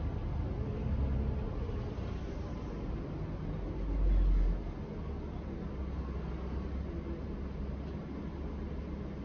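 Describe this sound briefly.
Interior of a 2006 New Flyer D40LF city bus under way: steady diesel engine drone and road rumble.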